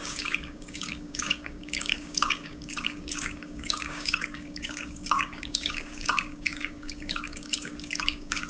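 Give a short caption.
A chihuahua's wet mouth sounds as it eats chicken.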